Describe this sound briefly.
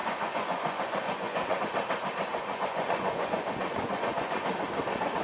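Passenger trains running at speed on parallel tracks, heard from the open door of a moving coach.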